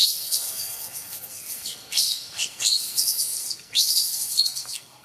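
Baby macaque screaming: a rapid string of loud, high-pitched shrieks, many dropping sharply in pitch at the end.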